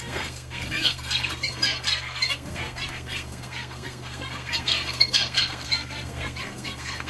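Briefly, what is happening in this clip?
Zebra finches bathing in a shallow bird bath: wing flutters and splashing in the water, with many short, repeated calls from the finches.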